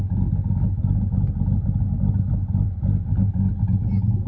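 Cammed Chevrolet Silverado engine idling with a choppy, uneven lope from its aftermarket camshaft.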